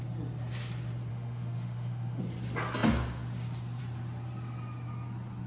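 A brown paper towel being crumpled by hand: a brief rustle about half a second in. About two and a half seconds in comes a single knock, the loudest moment. A steady low hum runs underneath.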